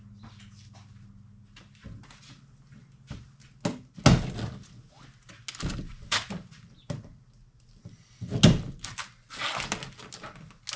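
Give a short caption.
Irregular knocks, thumps and clatter of things being handled.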